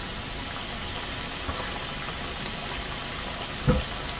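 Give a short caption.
Batter-coated vegan ham strips deep-frying in a pan of hot oil: a steady sizzle with a few small pops scattered through it.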